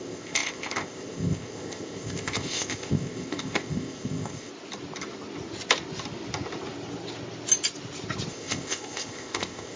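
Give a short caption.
Scattered light metallic clicks and clinks of a hex key and cast-iron parts being handled and fitted on a restored woodworking planer's feed roller assembly.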